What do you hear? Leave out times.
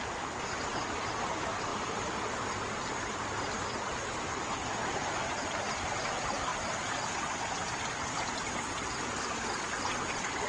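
Daduru Oya river in flood: a steady rush of fast-flowing floodwater.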